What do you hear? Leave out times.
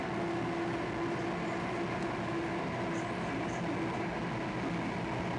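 Inside a Singapore MRT train car running through a tunnel: steady rumble of wheels on rail with a motor whine.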